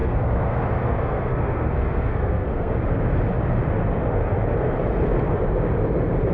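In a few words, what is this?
jet airliner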